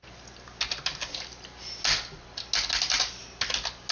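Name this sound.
keyboard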